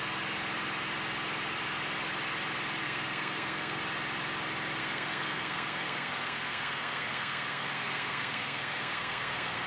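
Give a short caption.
P-51D Mustang's Packard Merlin V-12 engine and propeller in flight, heard from inside the cockpit as a loud, steady drone under heavy wind hiss.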